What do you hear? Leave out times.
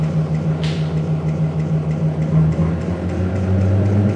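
Pulsed DC stepper motor test rig running with a steady electric hum.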